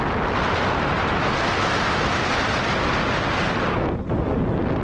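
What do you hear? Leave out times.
Wind rushing over the microphone in flight under a paraglider.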